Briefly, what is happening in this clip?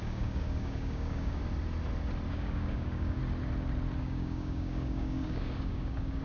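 Royal Enfield Meteor 350's single-cylinder engine running through its stock exhaust, heard from the saddle while riding. It is a steady, loud note whose engine speed rises and falls a few times along the way.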